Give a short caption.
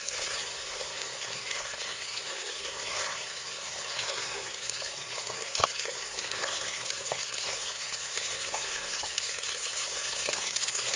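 Steady splashing and trickling of water jets from a tandem sea kayak's electric bilge pumps, pouring onto the lake surface as the flooded cockpits are pumped out after a re-entry. The splashing grows louder as the kayak comes closer, with an occasional sharp knock.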